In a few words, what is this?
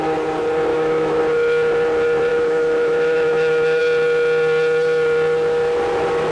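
race car engine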